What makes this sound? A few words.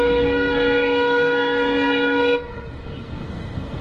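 train horn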